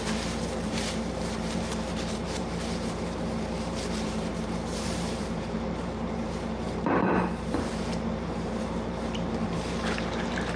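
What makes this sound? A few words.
plate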